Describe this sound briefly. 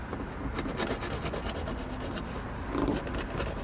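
Carpet being rubbed, pushed and tucked by hand around a manual shifter's rubber boot.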